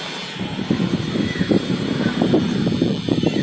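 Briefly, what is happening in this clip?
Electric hair clippers buzzing as they cut hair over a comb, with voices talking on and off.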